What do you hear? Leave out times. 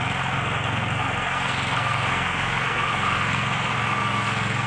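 Walk-behind power trowel's small petrol engine running steadily while its spinning blades smooth wet concrete.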